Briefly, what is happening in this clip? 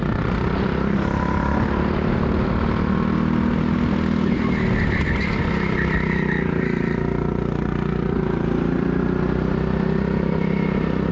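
Go-kart engine running hard through a lap, its revs repeatedly climbing and dropping back as the kart accelerates out of corners and lifts for the next.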